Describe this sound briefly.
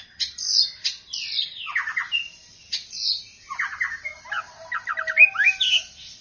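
White-rumped shama (murai batu) calling: many short notes and quick up-and-down whistled phrases in irregular runs with brief pauses. These are female shama calls, the kind played as a lure to bring a male into breeding condition.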